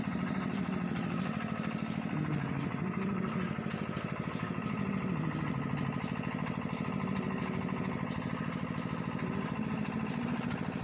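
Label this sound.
engine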